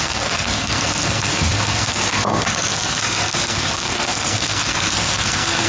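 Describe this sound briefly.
Small shrimp frying in hot oil in a nonstick pan: a steady sizzle that grows gradually louder.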